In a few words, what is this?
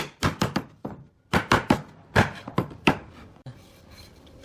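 woodworking tools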